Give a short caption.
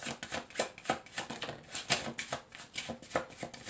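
A deck of tarot cards being shuffled by hand: a fast run of soft papery card clicks.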